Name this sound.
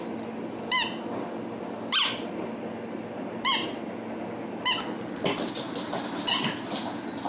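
squeaky toy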